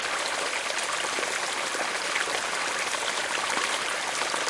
Stream in a dirt road
Another small stream at night in the interior of Minas Gerais, Brazil.
ambient, bird, birds, brazil, cachoeiras, countryside, field-recording, forest, minas-gerais, morning, nature, rain, rio-acima, river, waterfall